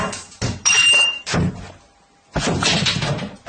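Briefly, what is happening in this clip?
Loud crashing and banging, a run of heavy knocks and thuds that starts suddenly.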